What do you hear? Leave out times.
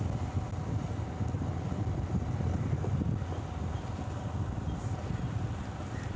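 Wind buffeting the microphone over the low, steady rumble of a motorcycle riding along a road.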